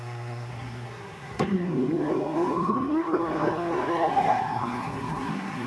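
Cincinnati mechanical plate shear's electric drive motor switched on about one and a half seconds in with a sudden click. A rising whine follows as the motor and its belt-driven flywheel spin up, levelling off toward running speed near the end.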